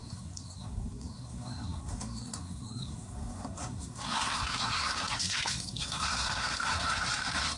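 A bird gives short high chirps about once a second. About four seconds in, a trickling water sound comes in suddenly and cuts off just as suddenly some three and a half seconds later.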